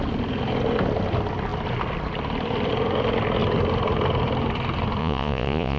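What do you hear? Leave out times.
Boat's outboard motor running under way with wind and hull spray.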